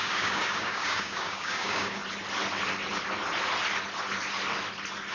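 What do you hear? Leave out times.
Felt-tip marker scratching across a whiteboard in many short strokes, drawing a broom's bristles, over a steady low electrical hum.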